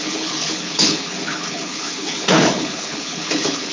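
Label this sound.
kitchen tap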